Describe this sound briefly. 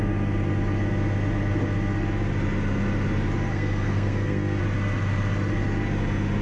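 Massey Ferguson 6480 tractor's six-cylinder diesel running steadily, heard from inside the cab.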